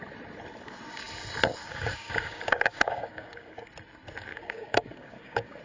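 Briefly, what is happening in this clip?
Diver breathing underwater.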